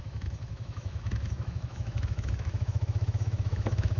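Small motorcycle engine running steadily while riding over a rough, unpaved road, with occasional knocks and rattles. The engine gets a little louder about halfway through.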